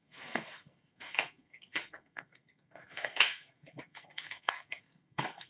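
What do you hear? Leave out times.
Hockey card pack wrapping being torn open and crinkled by hand, in irregular rustling bursts, with cards being handled.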